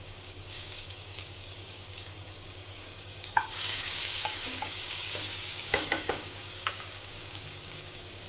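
Garlic paste sizzling in hot oil in a non-stick kadhai while a wooden spatula stirs it. The sizzle grows much louder about three and a half seconds in, and the spatula knocks lightly against the pan a few times.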